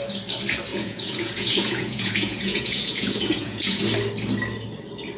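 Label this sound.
running water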